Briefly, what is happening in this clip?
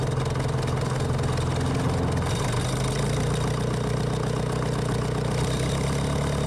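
Nuffield tractor's engine running steadily under way, first heard from on the tractor itself.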